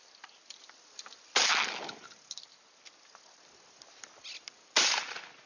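Two shotgun shots about three and a half seconds apart, each trailing off over about half a second.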